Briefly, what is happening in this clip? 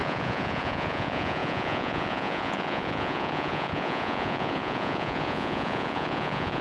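Steady wind rushing over the camera's microphone.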